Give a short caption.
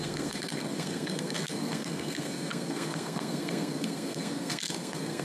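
Mourning doves pecking seed from a plastic dish close by: scattered sharp taps and crunches, some in quick clusters, over a steady low hum.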